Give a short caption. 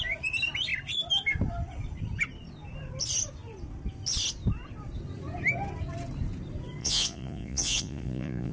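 Oriental magpie-robin calling.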